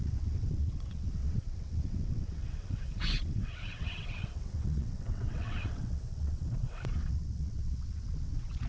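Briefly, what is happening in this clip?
Wind buffeting the microphone in a steady low rumble over a small boat on choppy water, with a few brief sharper sounds over it.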